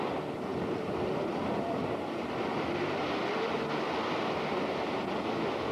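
Beach ambience: steady wind noise on a camcorder microphone mixed with the wash of surf.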